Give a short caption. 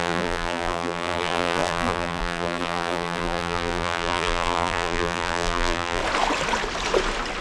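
Small waves lapping and trickling against a rocky shoreline, a steady wash of water with small splashes.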